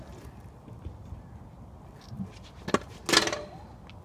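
A sharp click, then a knock about three seconds in and a short loud clatter right after: a stunt scooter hitting the tarmac as the rider drops to the ground.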